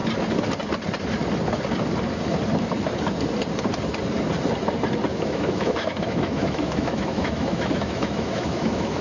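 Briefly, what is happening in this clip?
Baldwin 4-6-0 tank steam locomotive WD778 running, heard from its footplate: steady steam hiss and exhaust mixed with the clicking of the wheels over the rail joints.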